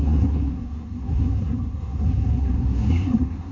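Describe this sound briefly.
Engine of a lifted Chevy S10 rock crawler running under load and revving in repeated bursts as it crawls over rocks.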